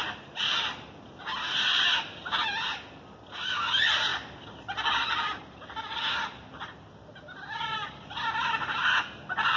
Sound effects > Animals
An angry raccoon or two in the woods at night near my home in Kentucky, at the time. No provocation or abuse occurred, I promise. I just woke up and heard the little guys mad at each other outside.